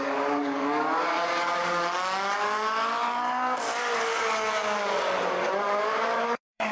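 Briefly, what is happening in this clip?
Rally car's engine revving hard through a tight turn, pitch climbing and dropping as the driver works the throttle and gears.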